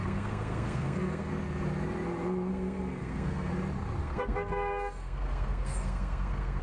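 Ford F-250 pickup's engine running while the truck is stuck in deep mud, its pitch shifting up and down. Midway through, a vehicle horn gives a quick run of four or five short toots. After that the engine settles into a deep, steady rumble.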